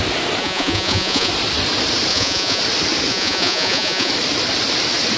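Small waterfall spilling down a rock face: a steady rush and hiss of falling water.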